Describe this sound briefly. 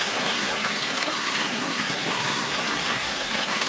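Freshwater spring water flowing steadily over rocks in a shallow channel, a continuous trickling and pouring.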